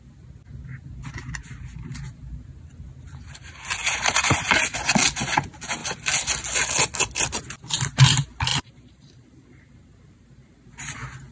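A sheet of thin printed paper being torn by hand in a run of quick, crackling rips lasting about five seconds, followed near the end by a brief rustle of paper.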